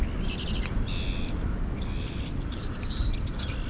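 Birds singing: a short trilled phrase repeated about once a second, with a few thin falling whistles early on. Steady wind rumbles on the microphone underneath.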